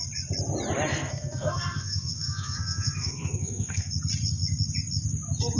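Rural outdoor ambience: a steady pulsing insect chorus with birds calling and faint voices of people. A constant low rumble runs underneath.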